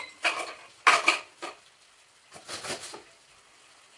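Three short bursts of clinking and clattering from small hard objects being handled on a work table, each a quick cluster of knocks about a second apart.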